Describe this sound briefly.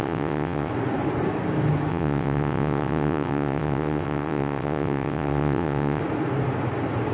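Steady background noise with a low hum underneath, with no distinct events.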